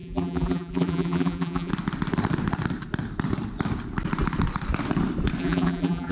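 Heavy rumble and buffeting on a body-worn camera's microphone as its wearer runs across grass, with many sharp cracks and clicks through it, likely blank gunfire from reenactors' weapons.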